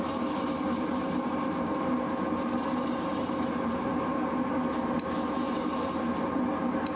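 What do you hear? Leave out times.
Abrasive sanding against a segmented wooden bowl spinning on a wood lathe, a steady hiss cut into two stretches.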